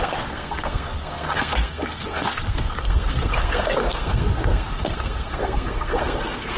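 Lake water splashing and sloshing as a young Alaskan Malamute swims and paddles, a run of short irregular splashes over a low rumble.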